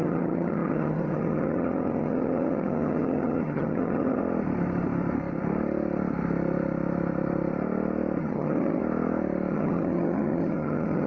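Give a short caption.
Dirt bike engine running under way on a dirt trail, its revs rising and falling again and again, with a rattling clatter from the bike over the rough ground.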